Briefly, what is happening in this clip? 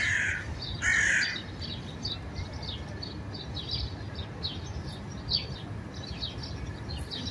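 Outdoor birdsong: many small birds chirping rapidly and without pause, over a low rumble.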